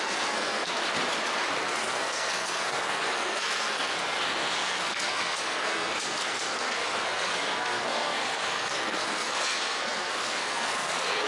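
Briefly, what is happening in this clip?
Steady, loud background din of a car assembly plant's floor, with faint clinks now and then.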